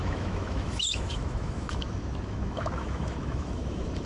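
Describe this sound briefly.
Stand-up paddleboard paddle strokes dipping and splashing in calm river water, over a steady low rumble.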